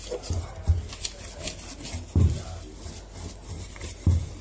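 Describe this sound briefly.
Wooden rolling pin rolling out shortbread dough on baking paper, with soft rubbing and a few dull thumps as it presses and knocks down.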